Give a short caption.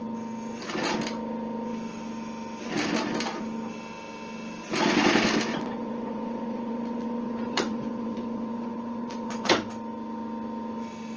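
Pfaff 335 cylinder-bed industrial sewing machine stitching leather in several short runs.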